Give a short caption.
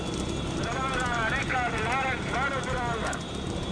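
A voice calling out in long, wavering shouts over the steady rumble of a motor vehicle's engine and road noise, with the clatter of trotting horses pulling racing sulkies.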